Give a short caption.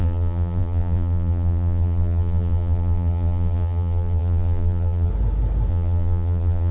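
Diesel locomotive engine running steadily, a deep low rumble heard from inside the cab while the train is under way.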